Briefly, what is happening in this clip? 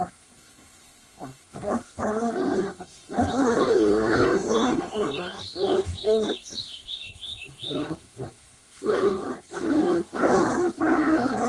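Two Dogo Argentino puppies growling at each other as they play-fight.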